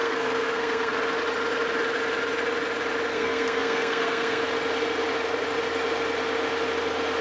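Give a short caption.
Metal lathe running steadily while the tool turns down a shoulder on a shaft, a constant hum with one strong held tone.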